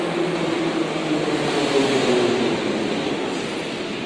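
Metro train running at the station: a loud, steady rumble with a low hum, beginning to fade near the end.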